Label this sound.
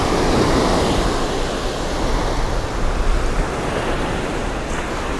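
ocean surf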